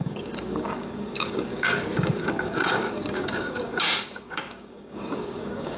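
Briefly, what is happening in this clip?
A person chewing a mouthful of food with lips closed, with a few sharp, wet mouth smacks and clicks.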